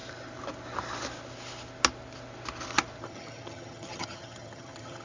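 Scissors snipping at the packaging that holds a small toy figure in its cardboard box: soft clicks and snips, with two sharper snaps about two and three seconds in. The scissors are struggling to cut.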